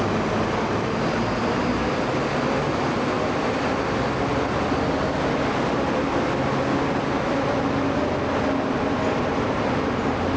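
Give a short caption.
Slow-moving subway work train passing in an underground station: a yellow diesel work locomotive towing retired R110A subway cars, with a steady rumble of wheels on rail.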